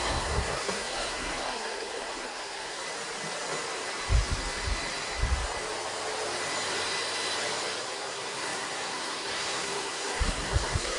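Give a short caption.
Vorwerk Kobold vacuum cleaner with its EB370 electric brush head running: a steady rushing noise with a thin high tone, broken by clusters of brief low bumps.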